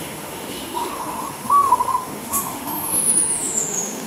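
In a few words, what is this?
animal call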